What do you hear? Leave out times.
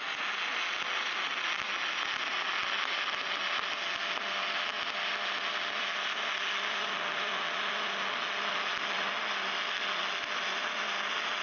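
MIG welding arc in spray transfer, running 0.035 in 4043 aluminum wire on 1/4 in aluminum plate: a steady, even hiss with no crackle, the sound of a proper spray arc.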